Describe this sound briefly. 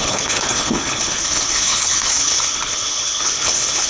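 Cabin noise of a moving car picked up by a dashcam.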